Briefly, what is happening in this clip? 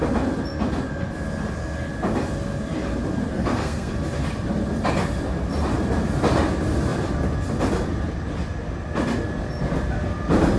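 Nankai 8300 series electric train running, with the whine of its Hitachi SiC VVVF inverter-driven traction motors slowly rising in pitch as the train gathers speed. Rumble of the wheels on the rails.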